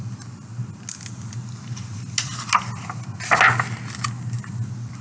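Paper pages of a picture book rustling as they are handled and turned by hand: a few short crackles, the loudest about three and a half seconds in, over a faint steady room hum.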